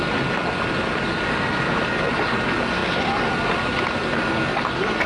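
Steady rushing background noise of an old outdoor videotape recording, with a thin steady high whine and a few faint clicks.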